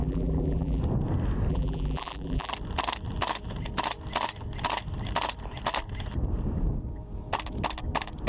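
An airsoft rifle firing rapid single shots, about four or five a second for some four seconds, then, after a short pause, another run of shots near the end. Before the shooting there is a low rumble of movement.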